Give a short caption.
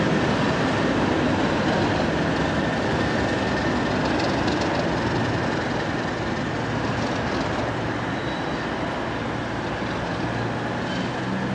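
Colas Rail Class 37 diesel locomotive 37099's English Electric V12 engine running loudly.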